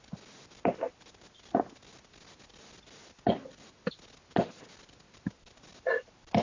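About ten light, short taps at irregular spacing, the loudest around the middle and just before the end, with near silence between them.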